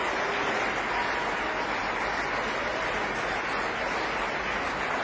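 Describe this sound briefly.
Applause from a roomful of people clapping, steady and loud.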